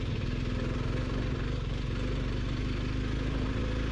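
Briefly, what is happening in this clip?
BMW R1250GS boxer-twin engine running steadily under way, its pitch drifting only slightly.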